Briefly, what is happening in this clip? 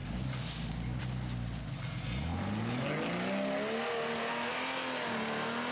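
Jeep Wrangler YJ rock crawler's engine working under load as it climbs a steep dirt slope, with a steady low drone.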